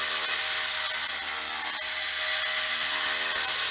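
Battery-powered toy gyroscope robot (Tightrope Walking Gyrobot) running, its gyroscope wheel spinning at high speed: a steady, even, high-pitched motor whir as it walks very slowly along the tightrope.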